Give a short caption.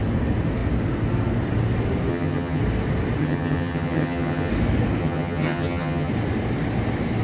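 A KRL Commuter Line electric train running along the platform, its wheels rumbling steadily on the rails.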